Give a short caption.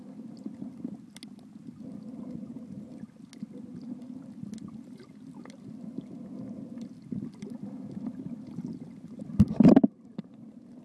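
Muffled sloshing and gurgling of sea water around a camera held at and just below the surface, a steady low rumble that swells and ebbs.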